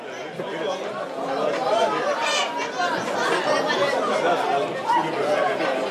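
Spectators chattering, several voices talking over one another without a break.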